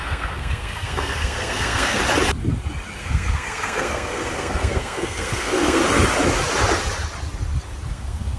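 Small sea waves washing in, the hiss of the wash swelling twice: once, cutting off sharply under two and a half seconds in, and again from about three and a half to six and a half seconds in. Wind rumbles on the microphone throughout.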